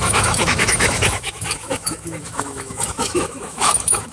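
Dogs panting quickly, close to the microphone; a husky is the nearest at first, then a black shepherd-type dog.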